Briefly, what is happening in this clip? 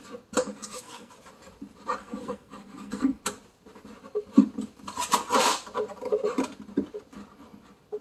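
Plastic engine air filter housing and cover being handled and pushed into place by hand: irregular rubbing, scraping and light knocks of plastic on plastic.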